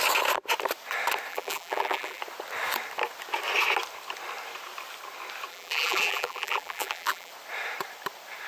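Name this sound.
handling noise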